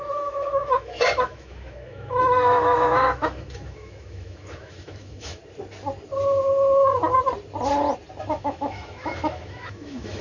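Several drawn-out pitched animal calls, each up to about a second long, with light clicks and scrapes of a metal spoon spreading filling in a glass pie dish.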